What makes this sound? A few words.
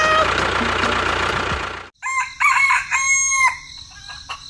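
chicken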